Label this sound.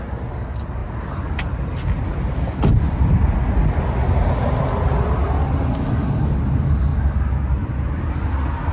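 car door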